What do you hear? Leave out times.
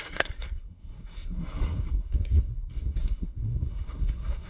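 Broken river ice crunching and knocking as chunks are moved by hand around a freshly made ice hole, over a constant low rumble.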